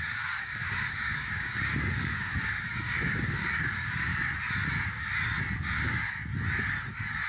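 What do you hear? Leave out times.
A flock of crows cawing, many at once in a dense, continuous chorus.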